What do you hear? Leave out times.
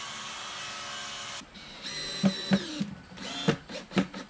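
Cordless drill driving screws into wood.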